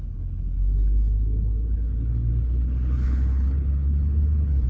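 Low, steady rumble of a car driving, heard from inside the cabin: engine and road noise, getting a little louder under a second in. A brief hiss about three seconds in.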